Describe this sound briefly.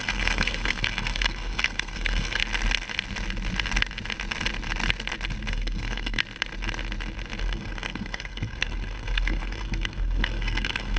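Car driving through heavy rain on a wet road, heard from inside the cabin: a steady noise of tyres on wet pavement and rain over a low rumble.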